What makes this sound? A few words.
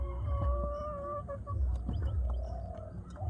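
pigeon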